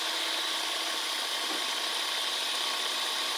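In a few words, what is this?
lathe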